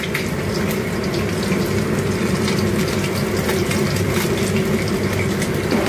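Masala-coated fish pieces shallow-frying in hot oil in a kadai: a steady sizzle with scattered crackles.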